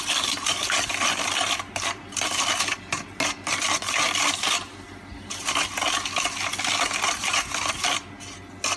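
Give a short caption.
A metal utensil beating raw eggs in a stainless steel bowl: fast, rhythmic clinking and scraping against the bowl's sides.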